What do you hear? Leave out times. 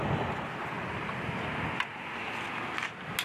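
Igniter of a portable propane grill clicking as the burner is lit.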